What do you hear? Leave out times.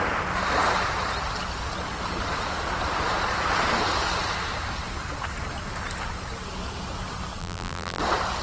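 Small waves breaking and washing up a sandy, pebble-strewn shore.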